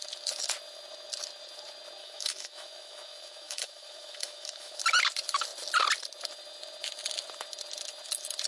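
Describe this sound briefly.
Soldering iron tip working molten plastic over a steel mesh on a plastic box hinge: scattered small clicks, taps and brief squeaks of the hot tip scraping and pressing the plastic, over a faint steady hum.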